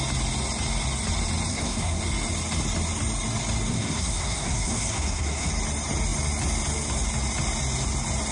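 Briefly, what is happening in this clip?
An engine idling steadily: a low rumble with a constant hum and a high hiss over it, unchanging throughout.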